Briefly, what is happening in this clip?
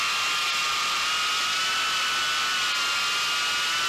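Brushless motors and ducted props of a 3-inch Armattan Gecko cinewhoop quadcopter whining in flight, heard from on board.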